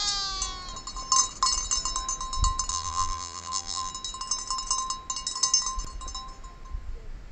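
A sheep bleats once at the start, one falling call, while small livestock bells clink and ring on and off.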